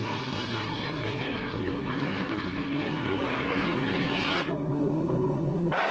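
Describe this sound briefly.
Jet aircraft noise mixed with repeated bursts of rapid aircraft cannon fire, as in a strafing attack on an airfield.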